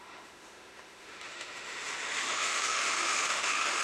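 Model steam locomotive's electric motor and wheels running on the track as the train starts off, rising from near quiet about a second in and growing steadily louder as it gathers speed with its coaches.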